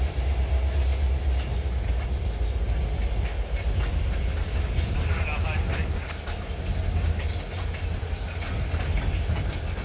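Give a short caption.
Freight train of tank cars and covered hoppers rolling slowly past, with a steady low rumble of wheels on rail.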